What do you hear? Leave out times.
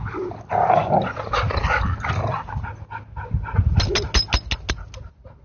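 Huskies and a wolf dog play-fighting at close range: irregular growls, grumbling vocal bursts and panting.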